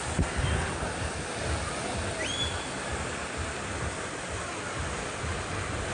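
Steady rush of a tall plaza fountain's water jet spraying and falling into its basin. A single sharp knock about half a second in, and a brief rising whistle a little later.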